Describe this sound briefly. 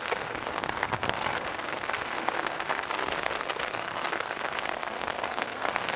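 Heavy rain pouring down: a steady, dense hiss of drops on the ground and surfaces, with a few louder low thuds scattered through it.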